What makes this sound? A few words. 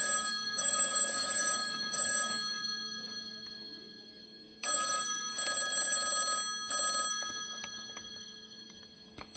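telephone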